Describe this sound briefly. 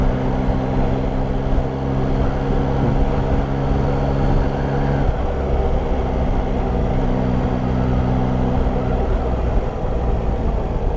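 Yamaha Tracer 9 GT's three-cylinder engine running at a steady cruise, with heavy wind rumble on the microphone.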